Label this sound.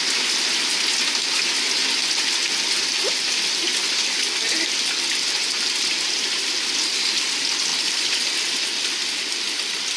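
rain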